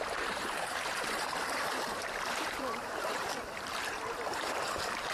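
Shallow sea water sloshing and splashing around legs wading through small waves, a close, continuous watery wash with many small splashes.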